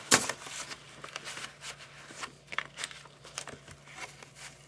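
Cardboard LP jackets and paper record sleeves being handled: scattered rustling and light clicks, with one sharper tap about a third of a second in.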